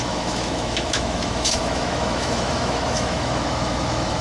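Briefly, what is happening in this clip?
1970s General Electric Slumberline window air conditioner running steadily, its fan blowing air with a low hum. A few short sharp clicks and taps come from the plastic front grille and louvers being handled.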